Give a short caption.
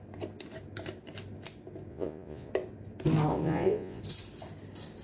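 Light clicks and taps of kitchen utensils against a bowl over a steady low hum.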